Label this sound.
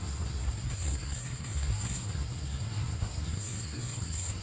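insect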